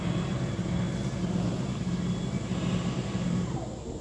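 Electric standing desk's lift motor running steadily as the desktop lowers, stopping near the end when the desk reaches its lowest height of 28 inches.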